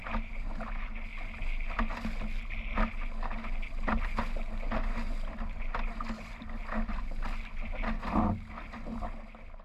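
Laser sailing dinghy pushing through chop: wind buffets the bow-mounted camera's microphone with a low rumble, while waves slap and splash against the hull in irregular bursts. The sound cuts off suddenly near the end.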